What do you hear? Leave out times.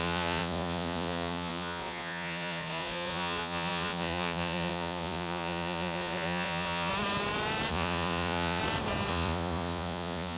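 Onboard sound of a racing superkart's two-stroke engine at racing speed.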